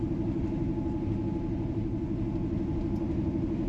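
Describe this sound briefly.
Semi truck's diesel engine droning steadily at highway cruising speed, heard from inside the cab, with a constant low rumble of road noise underneath.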